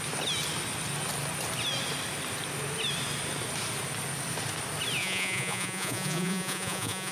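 A few short, high animal chirps, each sliding down in pitch, spaced about a second or two apart, with a lower rising call near the end, over a faint steady high whine.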